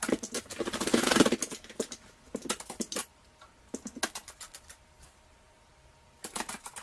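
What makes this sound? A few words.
bird bathing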